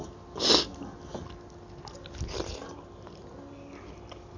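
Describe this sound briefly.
Close-miked eating by hand: chewing and small wet mouth clicks, with fingers gathering rice on a metal plate.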